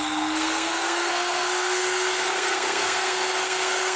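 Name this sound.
drill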